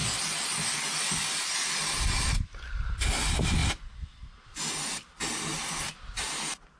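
Aerosol can of spray adhesive hissing: one long spray of about two and a half seconds, then a shorter spray with a low rumble under it, then three short bursts, the last very brief.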